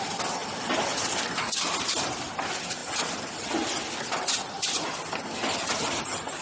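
Automatic box-forming machine running: a steady mechanical clatter broken by several sharp clacks as the wooden forming block presses the sheet down and the folding arms close around it.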